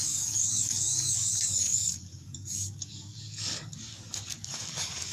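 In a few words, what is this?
electric motor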